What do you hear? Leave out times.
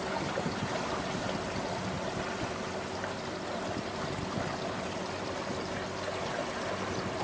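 Steady rush of running water, with a faint low steady hum underneath.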